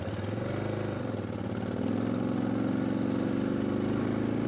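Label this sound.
motorcycle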